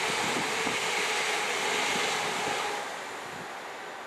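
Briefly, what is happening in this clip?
Chiltern Railways Class 168 diesel multiple unit running away on the main line.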